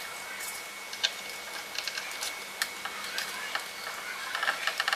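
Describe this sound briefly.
A plastic RC plane propeller being fitted onto its motor shaft by hand and the prop nut tightened with a metal rod: irregular light clicks and taps, some in quick clusters.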